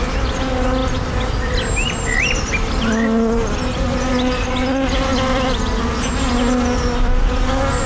cemetery Friedhof Lilienthalstr., Berlin, bees gathering at a water container became attracted to the microphones
(Sony PCM D50, Primo EM272)